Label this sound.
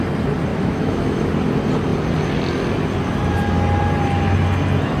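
traffic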